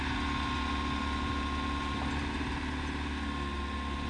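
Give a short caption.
IHI 50NX midi excavator's diesel engine running under hydraulic work as the boom and bucket are moved.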